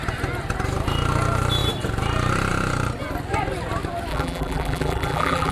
India, Karnataka, Market, Vegetables, Crowd, Binaural
Karnataka, India, 23 February 2011, 17:11